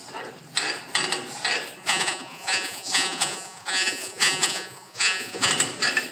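Hand-operated scroll bender clanking metal on metal about twice a second as its long lever is worked, cold-bending a 5/8-inch square steel bar.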